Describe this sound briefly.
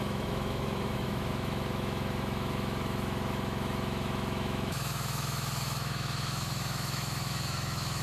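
Small stationary engine running steadily, driving a sawmill's saw table.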